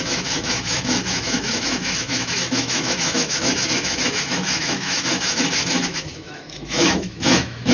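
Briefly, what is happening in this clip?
A hand brush scrubbing along a rough-sawn wooden roof beam in rapid back-and-forth strokes.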